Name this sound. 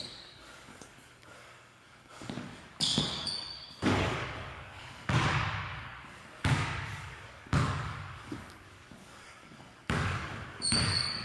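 basketball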